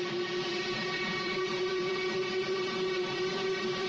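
Norfolk & Western articulated steam locomotive's whistle sounding one long, steady blast over the rough low rumble of the working locomotive.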